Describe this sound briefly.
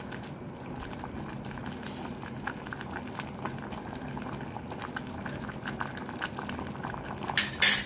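A pot of mung bean soup boiling steadily.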